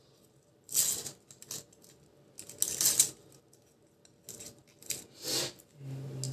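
Kitchen knife peeling the dry, papery skin off an onion: several short scraping, crackling strokes a second or so apart.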